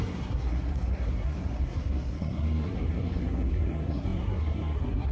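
Steady low outdoor rumble from a handheld outdoor recording, with one short high chirp just after the start.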